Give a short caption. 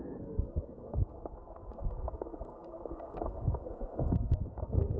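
Muffled underwater sound picked up by a submerged camera: water sloshing and gurgling under a steady low hum, with irregular deep rumbling surges and scattered small clicks.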